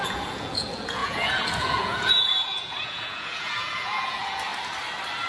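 Volleyball rally on an indoor court: ball strikes amid spectators' shouting and cheering. The noise drops about two and a half seconds in, as the rally ends.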